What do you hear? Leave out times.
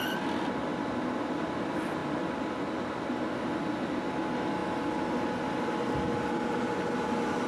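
Quantum Scalar i6000 tape library's robotic picker travelling and turning while it runs its inventory scan of drives, magazines and tapes: a steady machine hum with motor whine, broken several times by short squeaks and clicks.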